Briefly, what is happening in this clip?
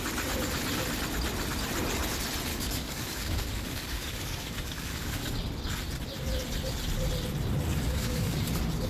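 A sanding disc on a hand-held stamper tool rubbing back and forth over a wet, cloudy plastic headlight lens: the wet-sanding stage of a headlight restoration, taking the lens down to an even dull surface.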